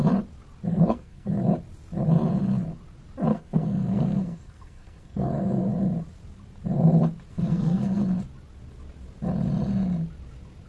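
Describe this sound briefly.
Cats growling and yowling while mating, in low drawn-out calls.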